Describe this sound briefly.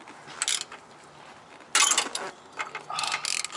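A 3/8-inch drive ratchet on a long extension, clicking in short irregular bursts as it is swung back and forth.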